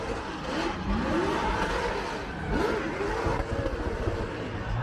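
Drift car engine revving, its pitch rising and falling in several quick swells.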